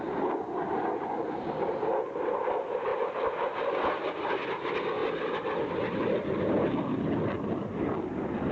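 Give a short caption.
F-16 fighter jet flying past, its single turbofan engine making a continuous rumbling rush.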